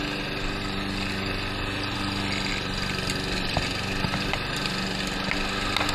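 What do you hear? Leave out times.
Lawn mower engine running steadily under load, with scattered sharp clicks and knocks.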